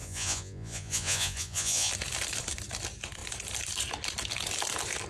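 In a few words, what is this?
card pack wrapper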